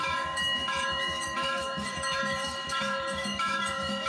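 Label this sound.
temple bell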